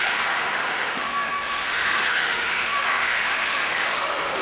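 Ice-rink game noise: a steady wash of skates on the ice and play sounds, starting abruptly.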